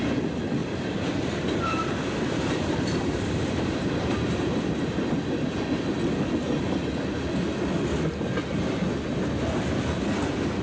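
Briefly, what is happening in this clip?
Freight cars of a passing train rolling by close at hand: a steady rumble and clatter of steel wheels over the rail joints. Brief high-pitched wheel squeals come now and then.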